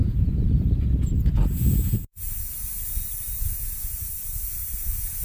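Air hissing steadily out of a Jeep Grand Cherokee's tyre valve as the tyre is deflated to a lower pressure for soft sand. The hiss starts after a brief dropout about two seconds in; before that there is only a low rumble.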